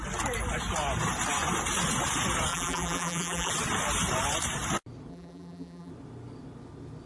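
Water splashing and churning in a fountain basin as a dog wades and kicks through it, over the fountain's running water. The sound cuts off suddenly about five seconds in, leaving quiet room tone.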